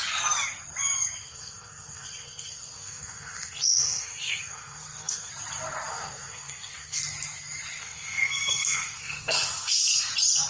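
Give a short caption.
Short shrill squeals and chirping calls from long-tailed macaques, scattered through.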